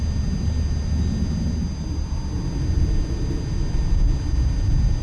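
Low rumbling background noise that swells in the second half, with one sharp click near the end.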